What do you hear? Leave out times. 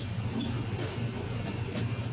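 Bakery workroom sounds: a steady low hum with scattered light knocks and clicks while dough is handled on steel trays.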